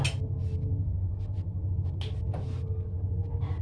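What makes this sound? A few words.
pot lid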